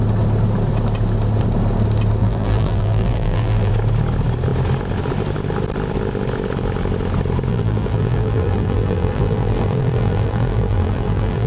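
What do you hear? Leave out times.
Single-engine Cessna's piston engine and propeller running at low power while the plane rolls on the ground, heard from inside the cabin as a steady drone. Its pitch steps up or down a few times as the throttle is moved.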